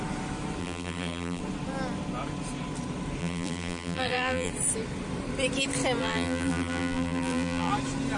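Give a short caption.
Steady road and engine noise inside a car cabin at highway speed.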